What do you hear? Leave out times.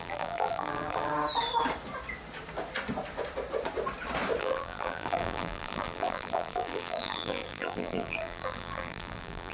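Young chickens clucking softly as they feed, over many short clicks and taps.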